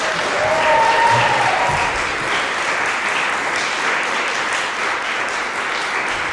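Audience applauding steadily at the close of a live classical performance. About half a second in, a single voice briefly calls out over the clapping.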